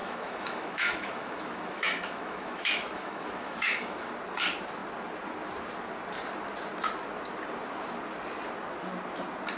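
Five sharp clicks about a second apart, then a few much fainter ticks, over a steady low hiss.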